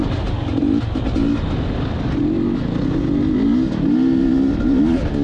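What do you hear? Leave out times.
Gas Gas EC 250 two-stroke dirt bike engine under way, revving up and down over and over as the throttle is worked.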